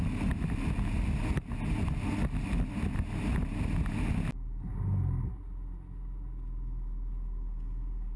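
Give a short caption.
Jet ski running flat out over open water, with loud gusting wind and spray buffeting the microphone.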